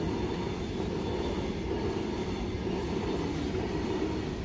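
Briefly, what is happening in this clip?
Covered goods wagons of a long freight train running past at speed close by: a loud, steady noise of steel wheels on the rails.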